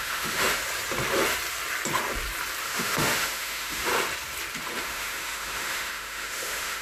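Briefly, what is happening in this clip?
Blood sausage and vegetables sizzling steadily as they are stir-fried in a frying pan, with irregular clicks and scrapes of a metal spoon and chopsticks against the pan as the food is tossed.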